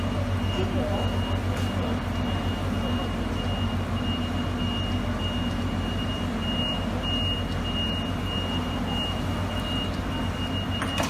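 Steady low machine hum with a thin, high-pitched whine over it.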